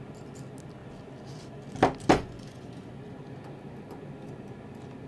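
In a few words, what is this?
knock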